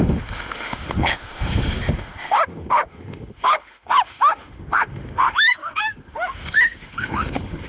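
A dog barking in a quick run of about ten short, high barks and yips, roughly two a second, starting about two seconds in. Before that there is a loud low rumbling noise.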